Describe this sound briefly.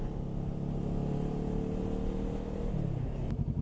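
Motorcycle engine running steadily at cruising revs.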